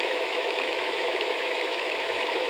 Soundscapes > Other
251006 Albi Fontaine de la passerelle - Hydrophone resting flat
Subject : Hydrophone soundscape of the fountain near the new passerelle (pedestrian bridge) Date YMD : 2025 October 06 Location : Albi 81000 Tarn Occitanie France. WIth a DIY piezoelectric hydrophone. Weather : Nice sunny day. Low to no wind. Processing : Trimmed and normalised in Audacity. Notes : Thanks to Felix Blume for his help and instructions to build the microphone, and Centre D'art le Lait for organising the workshop to build the DIY hydrophone. Note Rivers are low. Tarn probs has 1m less and Ruisseau Caussels some 30cm less.